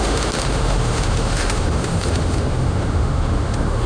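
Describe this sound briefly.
Paper and wax paper crinkling as a date square is unwrapped and handled, over a low steady rumble of street noise.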